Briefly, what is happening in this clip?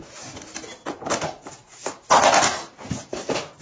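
Vinyl plank flooring being fitted over tile.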